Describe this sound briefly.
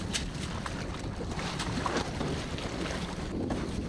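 Wind buffeting the microphone on a small work boat at sea, with choppy water washing against the hull and a few brief light knocks.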